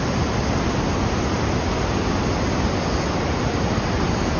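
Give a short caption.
Steady rushing of a large waterfall: a dense, even noise from deep rumble up to hiss, holding one level throughout.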